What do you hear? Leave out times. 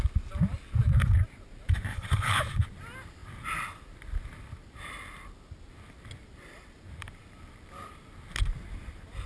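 Snowboard riding through deep powder: irregular swishing and hissing of the board cutting snow and of spray.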